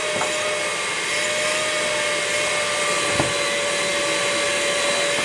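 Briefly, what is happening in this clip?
An electric motor appliance, vacuum-cleaner-like, running steadily with a high whine over a rushing hiss and a few light knocks.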